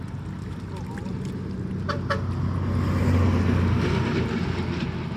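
Hands sloshing and scooping through shallow muddy water, rising to a louder splashing swell around the middle. Two short chicken clucks come about two seconds in, over a steady low hum.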